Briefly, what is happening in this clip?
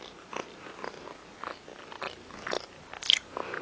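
A small dog licking and chewing at its paw.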